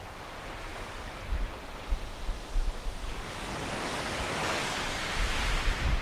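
Sea swell surging against the base of a limestone sea arch and washing back: a rush of water that builds about three seconds in, peaks, and falls away near the end.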